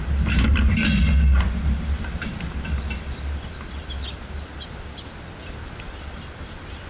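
Clattering and sharp clicks of sunflower seeds and the wire seed tray as a gray squirrel feeds and shifts about on the feeder, loudest for about a second near the start, then a few scattered clicks.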